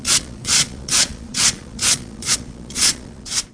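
Wire brush scrubbing the exposed copper foil and conductor end of a coaxial cable in regular back-and-forth strokes, about two and a half a second, stopping just before the end.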